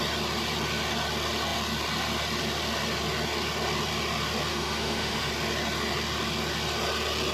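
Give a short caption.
Steady drone of a diesel generator set running under automatic step loading from a resistive/inductive load bank, mixed with the load bank's cooling fans.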